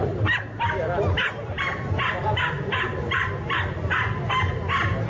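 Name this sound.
dog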